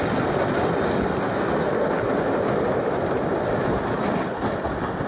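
Plastic gear sled dragged across lake ice, its runners making a steady scraping hiss that slowly fades, with a few faint footstep crunches on the icy crust.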